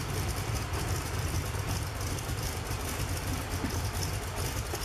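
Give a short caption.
Continental R-670 seven-cylinder air-cooled radial engine running steadily at a constant speed on a test stand.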